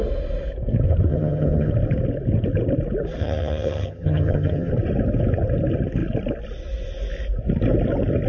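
Scuba diver breathing through a regulator underwater: a short hiss on each inhale, three times, about every three seconds, with the low rumbling gurgle of exhaled bubbles between.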